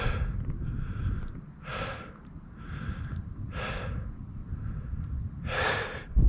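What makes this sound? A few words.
breathing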